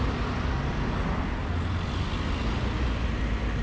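Steady low rumble of street traffic, with a small delivery truck's engine running close by.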